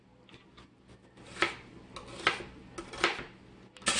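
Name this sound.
cookware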